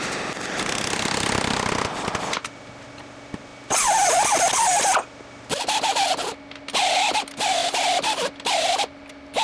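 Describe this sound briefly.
Metal-fabrication power tools running in short stretches one after another.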